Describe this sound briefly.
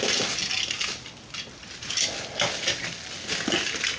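Bubble wrap rustling and crinkling while plastic Trackmaster train cars click and knock as they are handled, lifted out of a cardboard box and set down.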